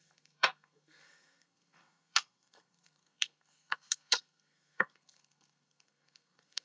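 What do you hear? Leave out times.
Thin plastic water bottle crackling and popping in irregular sharp clicks as it crumples in on itself while being sucked from.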